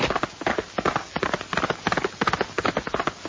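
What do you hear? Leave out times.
Horses galloping.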